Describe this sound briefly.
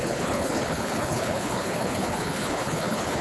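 A river running over rocks and shallow rapids.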